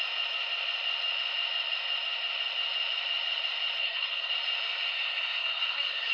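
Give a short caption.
Tsunami sound decoder in an HO-scale Athearn Genesis SD60I model locomotive, playing a steady diesel engine running sound through its small speaker as the model moves. The sound is thin, with no deep bass.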